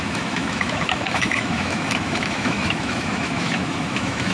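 Steady rush of flowing river water with scattered small clicks and knocks from the antique being handled and cleaned, a quick run of them about a second in.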